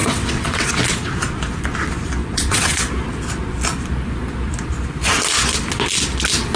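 A stack of bagged comic books being flipped through by hand: the plastic bags rustle and slap against one another in a run of short bursts, with a louder flurry about three quarters of the way in.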